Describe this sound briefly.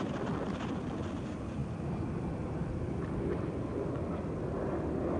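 Distant airliner engine noise mixed with low wind rumble on the microphone, steady throughout.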